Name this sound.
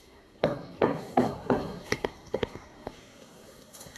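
marble cutter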